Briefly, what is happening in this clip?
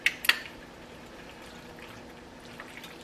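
Kitchen tongs clicking against a stainless steel pot.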